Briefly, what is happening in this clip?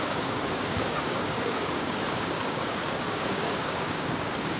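Steady rushing hiss of water.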